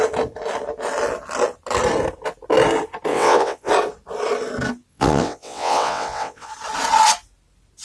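Close-up scratching and rubbing on a hard object in quick rasping strokes, about two a second, stopping shortly before the end.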